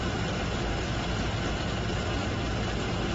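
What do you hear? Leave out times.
Pot of water at a steady boil on a stovetop, heard as faint, steady bubbling.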